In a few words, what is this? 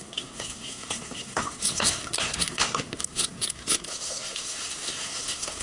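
cookware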